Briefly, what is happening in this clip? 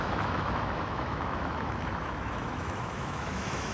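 Street traffic: cars driving past, tyres rumbling over stone-sett paving.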